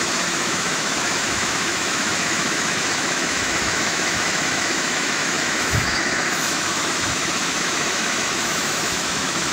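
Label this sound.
background hiss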